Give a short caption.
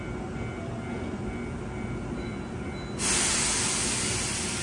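Hankyu 7000 series electric train departing.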